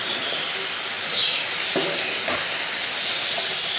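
Pepper vadai deep-frying in hot oil in an aluminium kadai, a steady sizzle. Two sharp knocks about half a second apart near the middle, from the slotted metal spatula striking the pan.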